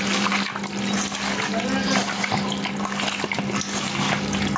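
A hand squishing and kneading raw mutton pieces with onions, spices and yogurt in a steel bowl, a wet, crackly squelching that keeps going. A steady low hum runs underneath.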